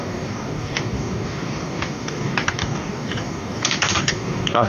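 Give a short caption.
Computer keyboard being typed on.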